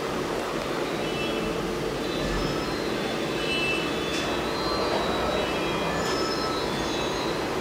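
Steady low background rumble, with faint brief high-pitched tones scattered through it from about one and a half seconds in.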